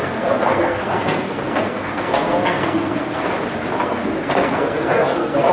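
Footsteps of a group of people walking together over a hard floor, mixed with overlapping low chatter from the group.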